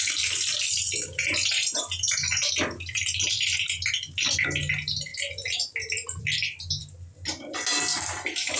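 Potato pieces sizzling and crackling in hot oil in a steel kadai, with a slotted spoon clinking and scraping against the pan as the fried potatoes are lifted out. The sizzle is loudest at the start and swells again about seven and a half seconds in.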